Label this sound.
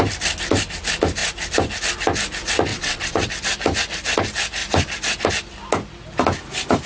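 chopping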